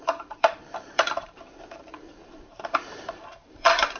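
A circuit board with plastic connectors being worked out of a Lowrance StructureScan HD module's plastic case by hand: a series of sharp plastic clicks and knocks with handling rustle between them, the loudest a snap a little before the end.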